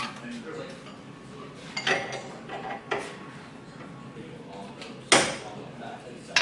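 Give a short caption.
Metal tools clinking and knocking during a tool change on a vertical milling machine, a wrench working on the drawbar at the top of the spindle to free the tool from the collet. There are a handful of separate sharp clinks.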